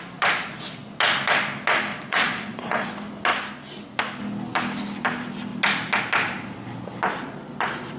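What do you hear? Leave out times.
Handwriting.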